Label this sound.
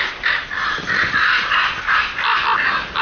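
raven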